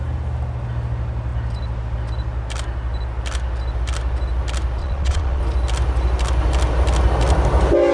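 Two approaching GE ES44DC diesel locomotives: a steady low engine hum grows louder, with a run of sharp ticks from the track. About seven and a half seconds in, a loud multi-note locomotive horn chord starts sounding.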